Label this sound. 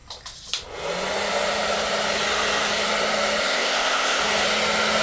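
hair dryer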